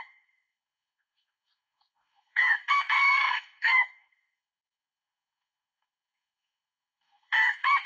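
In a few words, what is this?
junglefowl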